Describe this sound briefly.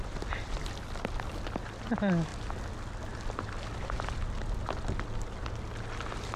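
Heavy rain falling on open lake water and a plastic kayak: a steady hiss with many scattered sharp clicks of drops striking close by, over a low rumble.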